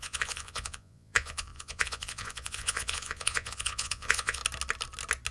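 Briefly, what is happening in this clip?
Fast, continuous typing on a Keychron Q1 aluminium gasket-mount keyboard with pre-lubed Gateron Phantom red switches.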